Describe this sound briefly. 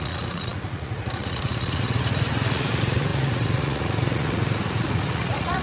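Street traffic of small motorbikes running and passing, heard as a steady low engine drone, with people's voices in the background.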